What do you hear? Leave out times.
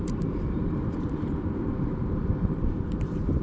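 Wind buffeting the microphone.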